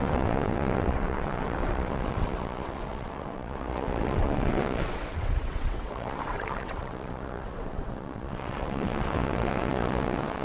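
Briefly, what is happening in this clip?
Ocean surf.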